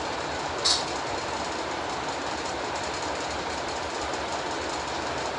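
One short, sharp, high-pitched chirp from a rose-ringed parakeet about half a second in, over a steady loud rumbling noise.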